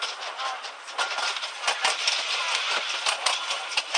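Miniature railway train carriages running along the track, rattling, with many irregular sharp clacks and knocks from the wheels and couplings over a steady rushing noise.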